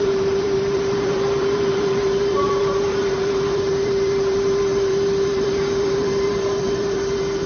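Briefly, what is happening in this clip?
HOLZTEK HT-R4F four-head CNC nesting router running: a steady mechanical hum with one constant mid-pitched tone under an even rushing noise.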